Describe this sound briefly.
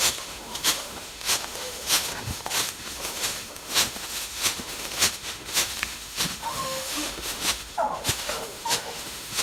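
Footsteps crunching through dry leaves at a steady walking pace.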